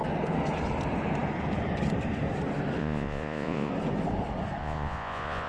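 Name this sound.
engine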